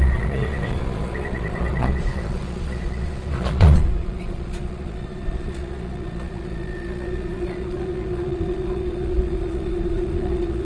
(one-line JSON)
{"title": "Fuxing N. Rd., Zhongshan Dist. - Brown Line (Taipei Metro)", "date": "2014-04-03 13:01:00", "description": "from Zhongshan Junior High School station to Zhongxiao Fuxing station", "latitude": "25.05", "longitude": "121.54", "altitude": "25", "timezone": "Asia/Taipei"}